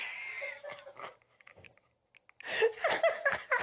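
A woman laughing: a breathy laugh tails off at the start, then after about a second of quiet a fresh run of quick, short laughs, about five a second.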